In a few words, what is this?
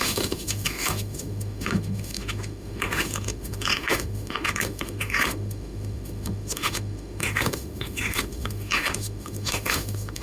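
clay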